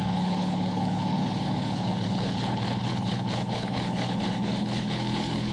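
Loudspeaker driven with a loud, steady low-frequency hum of several tones, shaking a cornflour-and-water slurry on its cone, with a faint crackle over it. The tones shift slightly about five seconds in.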